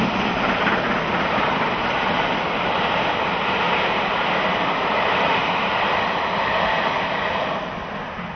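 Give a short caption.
Steam locomotive 70000 Britannia, a BR Standard Class 7 Pacific, approaching at speed with its train.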